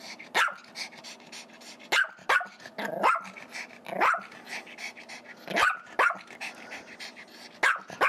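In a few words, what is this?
dog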